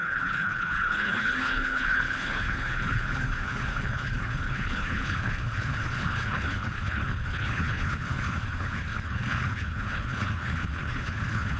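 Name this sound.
snowmobile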